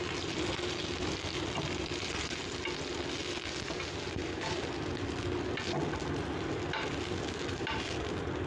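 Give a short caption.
Halved green chillies sizzling and crackling in a hot ridged grill pan.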